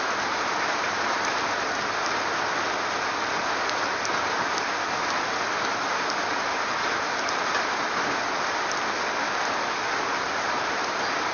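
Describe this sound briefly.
Steady rain falling on a garage roof: an even hiss of many drops, with fine individual drop ticks scattered through it.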